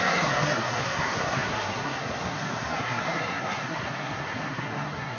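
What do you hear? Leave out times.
Traffic noise of road vehicles and heavy diesel site plant running and passing, steady throughout.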